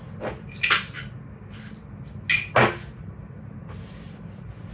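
Paper being handled and rolled around a toothpick: short rustles about a second in, then two louder rustles near the three-second mark, the second one ending in a knock.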